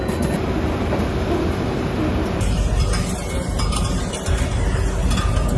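Bakery production machinery running: a steady mechanical hum and hiss from a dough-ball conveyor and press. About two and a half seconds in it changes to a deeper, steady rumble with hiss from the khubz flatbread oven line.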